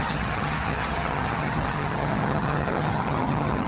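A group of racing road bicycles passing close by: a continuous rush of tyre and air noise.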